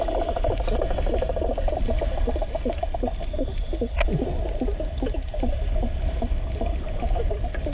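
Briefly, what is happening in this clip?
Bottlenose dolphins underwater: rapid trains of clicks and buzzing pulses.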